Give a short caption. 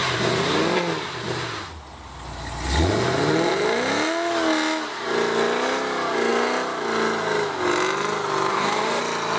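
Chevrolet SS's 6.2-litre V8 revved in a few quick blips.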